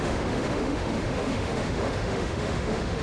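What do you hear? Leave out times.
A train passing close by.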